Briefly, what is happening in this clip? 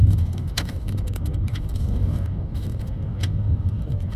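A steady low rumble.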